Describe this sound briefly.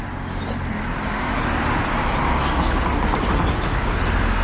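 A car driving past.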